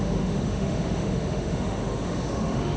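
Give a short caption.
Steady low hum and rumble of a monofilament extrusion line's machinery running.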